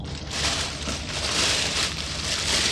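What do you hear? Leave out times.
Rustling and crinkling as a Canon RF 100-500mm lens is worked out of its padded soft carry case.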